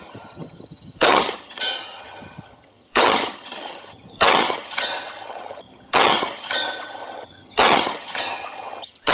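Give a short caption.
Springfield Hellcat 9mm pistol being fired at steel targets.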